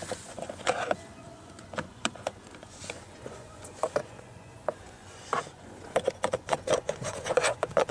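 Handling noises: a run of sharp plastic clicks, scrapes and rustles as a diagnostic reader's plug is fitted into the OBD port under a car's dashboard. They grow busiest in the last three seconds.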